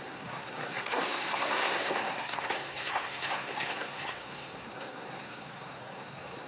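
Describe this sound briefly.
A person wading through shallow floodwater, legs and a wet sack splashing and sloshing in quick uneven strokes.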